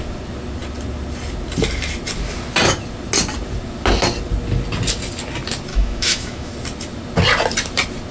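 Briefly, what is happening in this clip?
Trading cards and rigid plastic toploaders being handled on a table: soft handling noise with a few scattered light clicks.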